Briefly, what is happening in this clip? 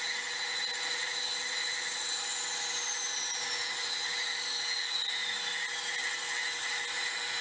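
Jet horizontal metal-cutting band saw running and cutting through a steel tube, slicing off a ring.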